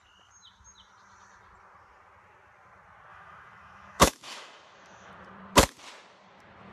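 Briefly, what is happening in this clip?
Smith & Wesson M&P9 9mm pistol firing ten single shots, each ringing out briefly.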